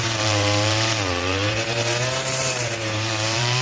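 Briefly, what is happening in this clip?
Oleo-Mac BC 530 T brushcutter's two-stroke engine running at high revs while cutting tall dry grass.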